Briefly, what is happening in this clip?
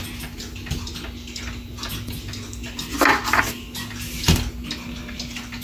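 A 1970s Howard Miller 610-152 grandfather clock's Urgos movement ticking steadily.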